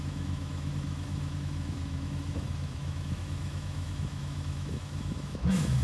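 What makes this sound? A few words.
boat engine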